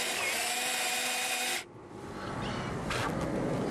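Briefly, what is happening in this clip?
Cordless drill boring a bolt hole through the boat deck with a bit one size larger.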